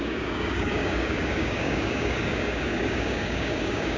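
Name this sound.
space heater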